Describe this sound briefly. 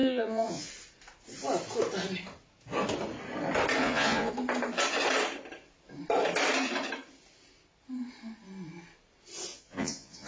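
Metal pots and pans clattering and knocking as they are pulled out of a low kitchen cupboard and set down on a tile floor, with several sharp clangs spread throughout.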